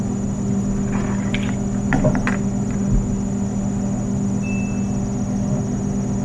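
Steady electrical hum with a constant high-pitched whine, and a few faint soft taps a little past one and a half seconds in.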